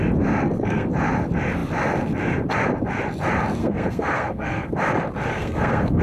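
A climber breathing hard and fast from exertion at high altitude, about three breath sounds a second, over wind on the microphone.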